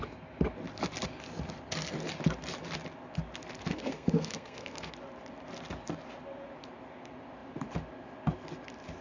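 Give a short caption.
Hands working slime and handling it in crinkly plastic: irregular sticky clicks, pops and plastic crinkling.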